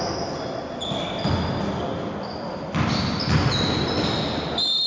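Basketball game on a hardwood gym floor: sneakers squeaking in short high chirps, a ball bouncing, and players' voices ringing in the large hall. A louder high squeal holds near the end.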